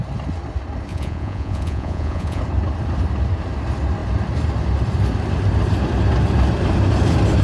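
Class 37 diesel locomotive with its English Electric V12 engine running as it approaches, a low rumble growing steadily louder.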